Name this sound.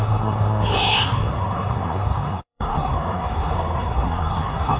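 owl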